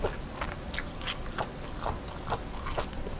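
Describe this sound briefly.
Close-miked wet chewing of japchae, stir-fried sweet-potato glass noodles with vegetables, with many small clicking mouth sounds.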